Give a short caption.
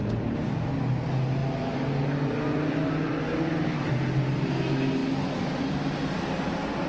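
Historic racing car engines running on the circuit, their pitch rising and falling as they rev through the gears.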